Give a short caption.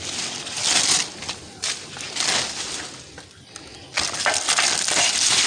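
Grapevine leaves and canes rustling and crumpling as they are handled and stripped during pruning, with a few sharp clicks of hand pruning shears cutting canes.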